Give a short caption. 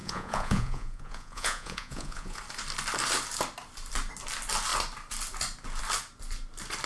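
An Upper Deck hockey card box being opened and its wrapped card packs pulled out and handled: irregular crinkling and rustling of the pack wrappers and cardboard.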